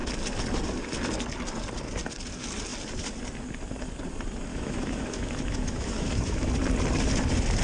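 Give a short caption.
Trek Remedy full-suspension mountain bike descending a rough downhill trail: wind buffeting the microphone over tyre rumble, with the bike rattling and clacking over rocks and roots.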